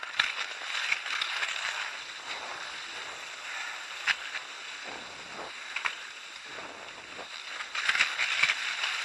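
Cross-country skis hissing as they glide along a groomed classic track, with the odd click of a ski pole planted in hard snow.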